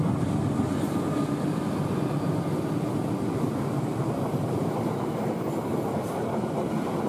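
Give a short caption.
A KAI diesel locomotive hauling a passenger train passes close by.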